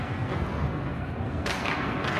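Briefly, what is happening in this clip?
Ice hockey play in a rink: a steady background hum.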